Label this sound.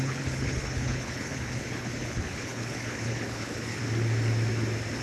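engine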